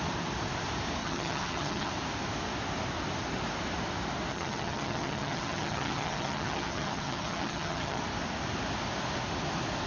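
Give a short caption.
Muddy high water rushing turbulently through an irrigation canal's sluice gates and down the channel, a loud, steady rush of water.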